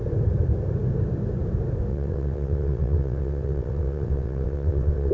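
Steady low outdoor rumble with a faint, even hum above it, and no distinct calls or knocks.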